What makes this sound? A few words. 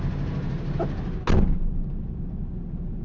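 explosion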